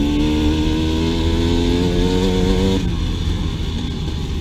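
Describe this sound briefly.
2008 KTM 300 XC single-cylinder two-stroke engine running under load as the dirt bike is ridden cross-country. The pitch climbs and falls with the throttle and gear changes.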